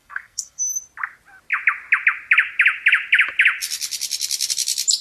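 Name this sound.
thrush nightingale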